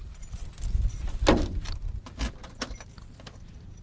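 Sharp knocks over a low rumble of wind and handling on the microphone, the loudest knock about one and a half seconds in. Small clicks follow near the end as a key is worked in the lock of the Cessna 172's baggage door.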